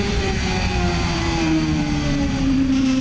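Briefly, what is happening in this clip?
2013 Kawasaki ZX-6R's inline-four engine running hard at high revs, heard from on board the bike, its pitch rising and falling in long smooth swells as the rider opens and closes the throttle through corners.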